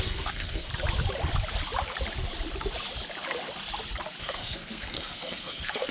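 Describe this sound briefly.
Small waves lapping and trickling against shoreline rocks.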